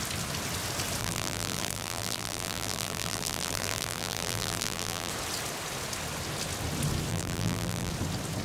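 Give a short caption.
Heavy thunderstorm rain pouring down steadily.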